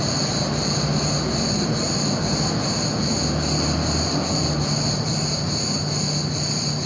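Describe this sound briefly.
Crickets chirping in a steady, even pulse, with a faint low hum underneath that comes and goes.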